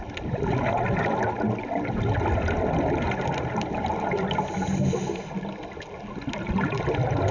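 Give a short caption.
Scuba diver's regulator breathing heard underwater. About six breaths.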